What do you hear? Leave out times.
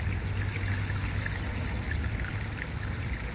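Light rain pattering steadily, with a low, uneven wind rumble on the microphone.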